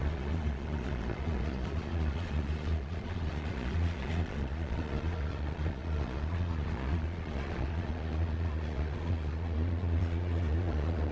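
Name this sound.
train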